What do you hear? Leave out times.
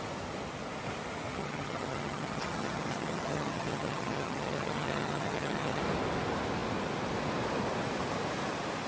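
Ocean surf breaking and washing up a sand beach: a steady rushing that slowly swells and eases.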